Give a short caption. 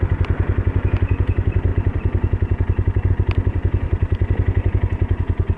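Single-cylinder engine of a Motorstar Cafe 150 motorcycle idling with an even, rapid pulse.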